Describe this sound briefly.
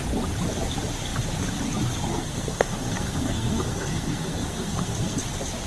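River current heard underwater: a steady low rumble and gurgle of flowing water, with a few faint clicks.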